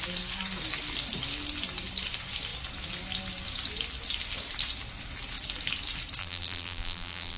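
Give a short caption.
Sliced garlic, chillies and lemongrass sizzling in hot oil in a steel wok.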